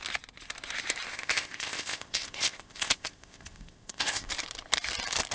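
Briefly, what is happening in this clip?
Scissors snipping through a thin paper gift bag.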